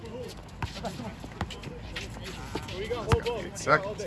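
A basketball bouncing on a hard outdoor court, a few separate hits with the loudest about three seconds in, under faint shouts from players.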